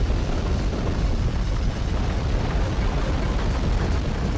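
Loud, steady low rumble of strong earthquake shaking, with faint scattered clicks and rattles on top.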